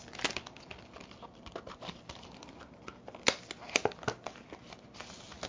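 Light handling of paper and packaging: quiet rustling with scattered soft clicks and a few sharper taps between about three and a half and four and a half seconds in.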